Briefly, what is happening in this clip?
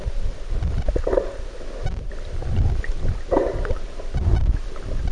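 Muffled underwater sound picked up through a waterproof camera housing.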